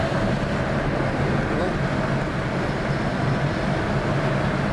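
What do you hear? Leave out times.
Car engine and tyre noise heard from inside the cabin while driving.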